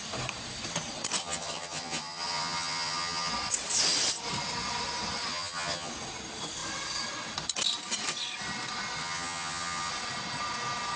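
A small metal lathe running while turning brass parts: a steady machine whine with scattered metallic clinks. A loud harsh burst comes about three and a half seconds in, and a cluster of sharp knocks around eight seconds.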